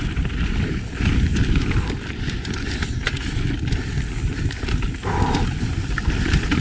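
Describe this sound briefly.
Mountain bike descending a dry, loose, rocky dirt trail at speed: a steady rumble of tyres over dirt and rocks, with the bike rattling and wind buffeting the camera microphone.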